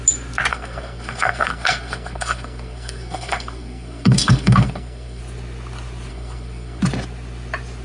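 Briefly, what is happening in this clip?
Brass-headed hammer striking trimmed copper rivet ends on a leather holster laid on a steel anvil block, peening them round. Sharp metallic blows come a few at a time.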